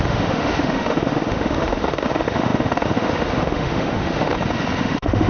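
Large helicopter hovering: fast, steady rotor chop over turbine engine noise. The sound cuts out for an instant about five seconds in, then carries on.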